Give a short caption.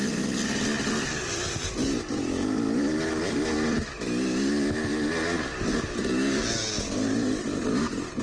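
Yamaha YZ250 two-stroke dirt bike engine heard from on board, revving up and down again and again as the rider works the throttle on a tight trail, with brief drops where he rolls off.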